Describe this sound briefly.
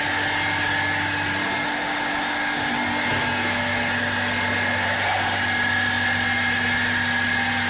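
Hempel CP-500 automatic woodturning and sanding lathe running: a steady electric-motor hum with a constant high whine over a broad machine hiss.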